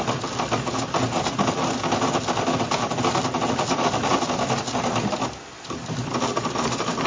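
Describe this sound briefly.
The compression rollers of a bat rolling machine run over the barrel of a 2024 Easton Ghost Advanced double-barrel composite fastpitch bat, breaking the barrel in under heat and pressure.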